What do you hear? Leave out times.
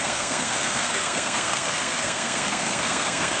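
Water pouring over a small weir into a churning, foaming pool: a steady, even rush of falling water.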